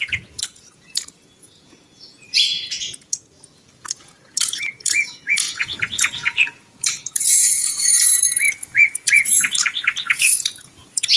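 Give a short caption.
Small sugar-coated candy balls rattling and clicking against a glass dish and in the hand, loudest in a couple of short pouring bursts. Birds chirp in runs of rapid high notes throughout.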